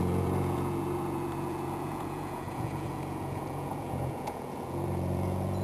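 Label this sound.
aircraft engine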